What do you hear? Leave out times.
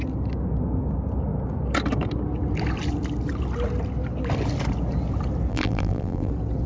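A hand sloshing and trickling through shallow paddy water among wet rice straw, over a steady low rumble, with a few sharp clicks.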